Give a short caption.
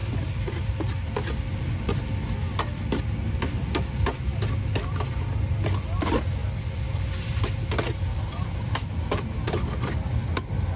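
Food sizzling in a pan, with a utensil stirring and repeatedly clicking and scraping against it, over a steady low rumble of background noise.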